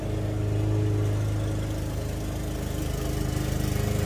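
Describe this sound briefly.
Gas walk-behind lawn mower running steadily with an even engine hum.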